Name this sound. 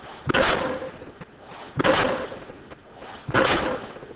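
pile driver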